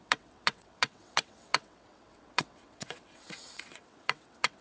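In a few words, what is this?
hatchet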